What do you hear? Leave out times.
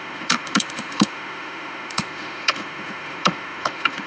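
Computer keyboard keys and mouse buttons clicking in irregular, scattered bursts as drawing commands are typed and picked.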